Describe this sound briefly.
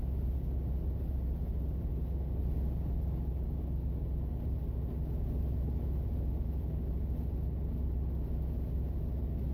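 Interior drone of a Plymouth Scamp cruising steadily at highway speed: a loud, unchanging low rumble of engine, tyres and wind in the cabin, with no shifts or revving.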